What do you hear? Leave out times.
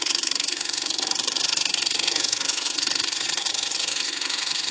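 Bowl gouge cutting the outside of a green spalted sugar maple natural-edge bowl blank spinning on a lathe.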